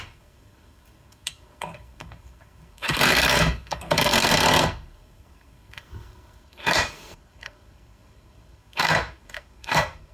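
Cordless impact driver hammering on a stubborn screw in a BSA A70L engine case: two bursts of just under a second each, a little over two and a half seconds in, then three brief blips later on. The screw is not giving.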